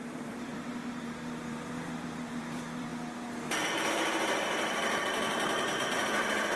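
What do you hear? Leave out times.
Hydraulic breaker on a TEREX tunnel excavator hammering rock in rapid blows.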